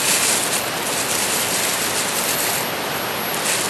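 Steady rushing of stream water, with brief rustling of plastic sacking near the start and again near the end as the fish on it are handled.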